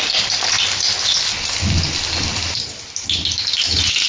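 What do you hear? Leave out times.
Pieces of sea bream frying in hot oil in a stainless steel pan, sizzling steadily with quick crackles and spits.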